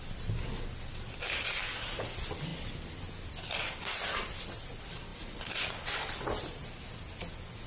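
Paper pages of a large hardcover comic album being turned one after another: several short swishes and rustles of the sheets.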